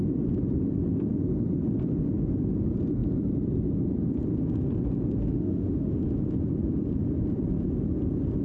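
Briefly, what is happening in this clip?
Cabin noise inside a Sukhoi Superjet 100 taxiing at low thrust: its SaM146 turbofans and the airframe make a steady rumble, heard from a window seat beside the wing.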